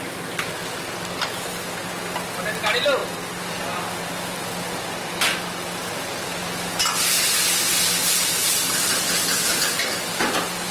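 Vegetables stir-frying in a wok: a steady sizzle with a low hum underneath and a few sharp clacks of the metal ladle against the wok. About seven seconds in, the sizzle turns to a loud hiss for about three seconds, then drops back.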